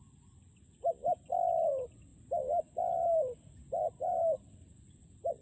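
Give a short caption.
Spotted dove cooing.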